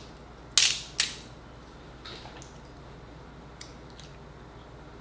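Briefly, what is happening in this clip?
Cooked Dungeness crab shell being cracked apart by hand.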